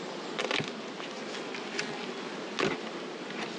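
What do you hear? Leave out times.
Honeybees buzzing steadily over an opened hive, with scattered sharp knocks and clicks of a metal hive tool on the wooden boxes and frames.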